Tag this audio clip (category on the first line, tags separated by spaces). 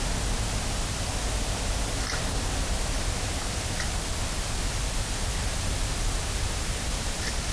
Soundscapes > Nature
meadow nature phenological-recording